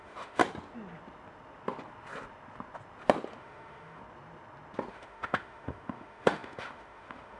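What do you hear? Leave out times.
Tennis rally.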